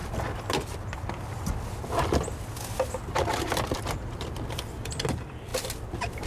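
Irregular small clicks, knocks and rustles of items being pulled out of a pickup's plastic door pocket and handled into a plastic bag, over a steady low rumble.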